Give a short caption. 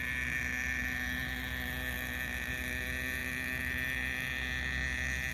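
Nitro RC boat's small two-stroke glow engine running as the boat crosses the water.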